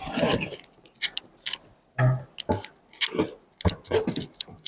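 Cardboard packaging being opened and handled: about ten irregular short scrapes, taps and rustles as the box top and a card insert are lifted, with a dull thud a little past two seconds.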